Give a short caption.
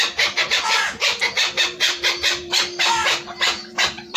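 Chukar partridge calling.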